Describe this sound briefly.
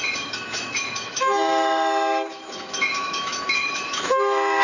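Nathan K5LA five-chime air horn on a CF-7 diesel locomotive, blowing a string of long and short blasts over the rumble of the engine and steel wheels on the rails.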